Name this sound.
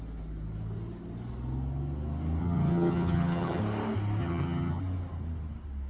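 van engine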